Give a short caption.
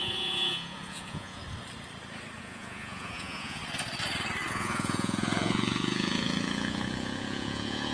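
Motor vehicle engine running on the road.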